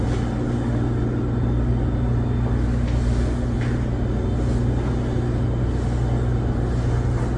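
A steady low hum of running household machinery, with a few faint ticks.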